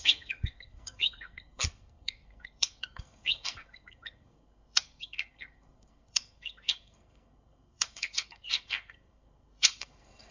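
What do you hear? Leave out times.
Budgerigars chirping.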